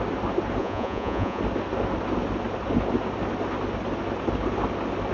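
Water being poured off a bowl of cleaned sole fish: a steady splashing wash of water with small uneven clicks from the bowl and fish.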